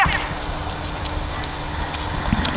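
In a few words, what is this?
dog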